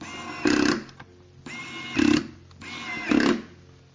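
Small electric precision screwdriver driving the tiny screws of the iPad's metal connector shield: three short whirring runs, each getting louder near its end as the screw is driven home.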